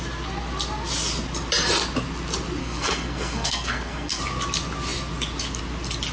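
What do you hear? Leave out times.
Leas hal clams being eaten by hand: scattered small clicks and taps of the shells being pried open and set down.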